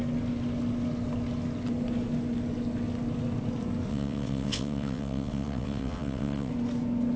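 Steady hum and drone of commercial kitchen equipment under a pot of steaming chicken feet, with one short sharp click about four and a half seconds in.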